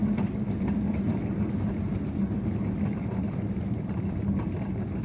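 Steady low mechanical hum with a constant drone, the running-equipment background of a large warehouse.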